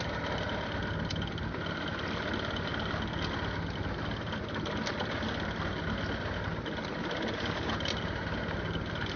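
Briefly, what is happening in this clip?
Boat's engine running steadily at idle, with a few sharp knocks and clicks now and then.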